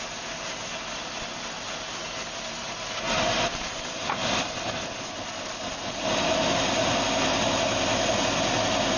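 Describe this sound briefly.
Slendang sawmill, a vertical up-and-down saw blade, running and cutting lengthwise through a rambutan log.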